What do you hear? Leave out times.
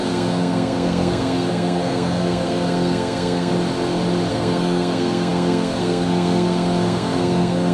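Yamaha outboard motor running steadily at planing speed, its even engine tone under a broad rush of water spray and wind from the boat moving fast across flat water.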